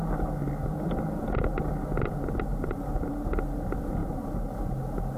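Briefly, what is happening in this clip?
Bicycle riding along a concrete sidewalk: a steady muffled rumble of wind and tyres, broken by frequent irregular knocks and rattles as the bike jolts over bumps and seams in the pavement.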